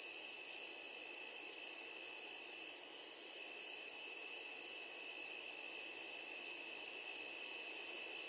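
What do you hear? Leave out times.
Crickets chirping at night: a steady high-pitched trill.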